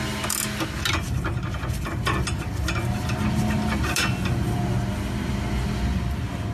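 Flexible-head ratchet with a 17 mm socket clicking in quick strokes as it undoes a sway bar end link nut, followed by a single sharp metallic click about four seconds in as the loosened nut is taken off by hand.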